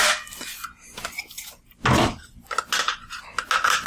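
Clicks and scrapes of a Beretta ARX 160 .22 LR rifle's polymer and metal parts being handled: a sharp click at the start, scattered light clicks, a short scrape about two seconds in, and a run of clicks near the end as a magazine is pushed into the magazine well.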